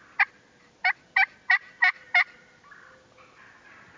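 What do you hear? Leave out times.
Wild turkey hen yelping.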